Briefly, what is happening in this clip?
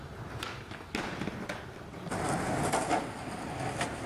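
Skateboard on concrete.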